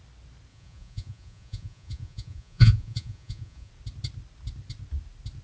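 Fingertip taps on a car head unit's touchscreen while typing, about a dozen light, irregular clicks, the loudest about two and a half seconds in.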